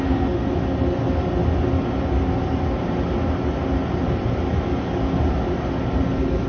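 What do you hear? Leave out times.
Steady machine-shop hum of running machinery, with several held tones.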